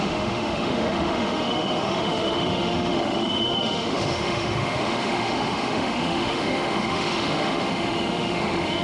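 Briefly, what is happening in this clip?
Auckland AM class electric multiple-unit train running into the station.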